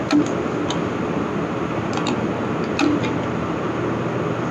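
Two sharp clicks from working the computer, about two and a half seconds apart, over a steady background hiss.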